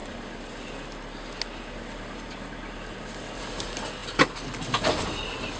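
Inside a vehicle's cabin driving slowly off-road over rough bush track: steady engine and road rumble, with a sharp knock about four seconds in and a few smaller knocks just after it.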